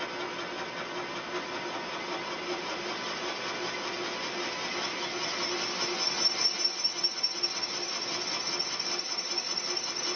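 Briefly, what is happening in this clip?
Valve seat cutting machine (Serdi) spinning a multi-angle cutter into a new valve seat in a Pontiac 455 cylinder head: a steady, rhythmic grinding cut with a steady ringing tone.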